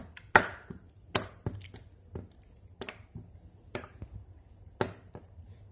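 Thick, jiggly cookie dough slime being stretched and dropped, slapping and plopping down in about half a dozen sharp wet smacks, with a longer squelch near the end that sounds like water.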